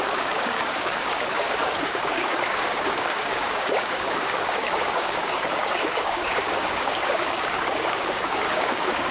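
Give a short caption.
Shallow forest stream running steadily over rocks and boulders.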